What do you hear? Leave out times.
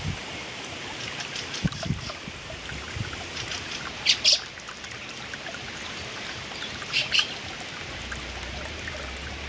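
Fieldfare calling.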